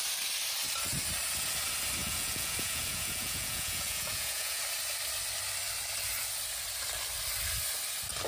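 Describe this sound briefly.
Chopped tomatoes and masala frying in a metal kadai with a steady sizzle, while a spatula stirs and scrapes against the pan with an occasional sharp knock.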